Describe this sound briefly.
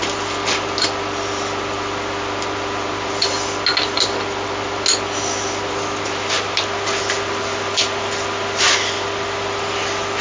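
Vertical milling machine running with a steady hum.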